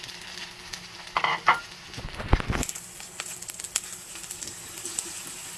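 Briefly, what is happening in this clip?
Egg and chopped cabbage sizzling as they fry in a metal wok.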